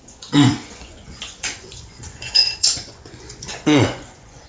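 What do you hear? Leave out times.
A person eating a smoked beef rib: short clicks and smacks of chewing and of hands pulling meat from the bone.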